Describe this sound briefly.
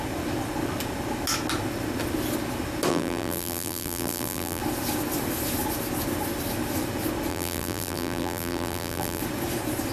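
Hands rubbing together with hand sanitizer, a soft steady rubbing.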